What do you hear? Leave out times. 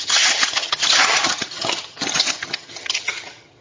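Crinkling and tearing of a foil trading-card pack wrapper as it is opened and handled, in two long stretches, with short clicks and slides of cards being handled in between.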